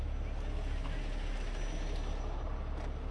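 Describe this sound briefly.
Heavy rotator tow truck's diesel engine idling steadily, a low rumble.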